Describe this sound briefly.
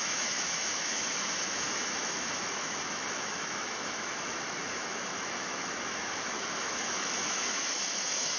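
Waterfall cascading over rock ledges: a steady, loud rush of white water.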